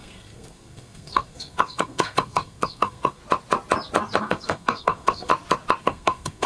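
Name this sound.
knife chopping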